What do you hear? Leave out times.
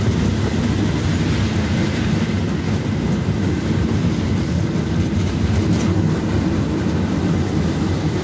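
Roller coaster cars running along the track, heard from on board: a loud, steady rumble of the wheels with a faint clatter.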